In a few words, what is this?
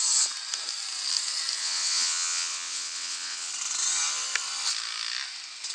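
dirt bike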